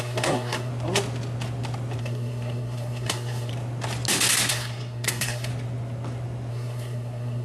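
Clicks and knocks of a small desktop computer's side cover being handled and pushed against the case, with a quick rattle of clicks about four seconds in, over a steady low hum.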